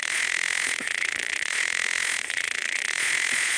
hydrophone recording in Mooste lake #2: Estonia